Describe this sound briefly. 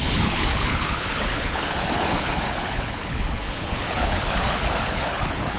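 Wind buffeting the microphone over a steady wash of ocean waves.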